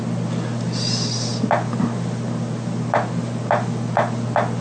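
Key clicks from typing on a BlackBerry PlayBook tablet's touchscreen keyboard: one click, then four more about half a second apart, each short and sharp. A brief soft hiss comes just before the first click, over a faint steady hum.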